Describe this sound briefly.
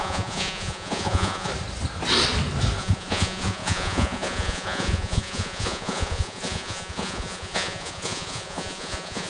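A person walking through a narrow stone tunnel: footsteps and knocks on a debris-strewn floor and breathing close to the microphone, in an enclosed, echoing space.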